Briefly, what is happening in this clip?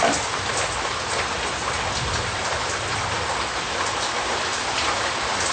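Steady hiss like rain falling.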